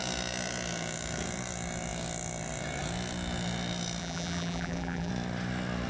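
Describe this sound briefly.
Several small motorcycles and mopeds racing, their engines running in a steady drone.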